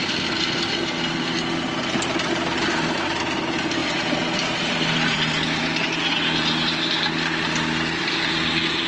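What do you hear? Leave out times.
John Deere 1025R compact tractor's three-cylinder diesel running with its flail mower working.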